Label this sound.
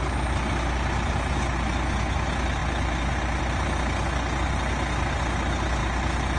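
engine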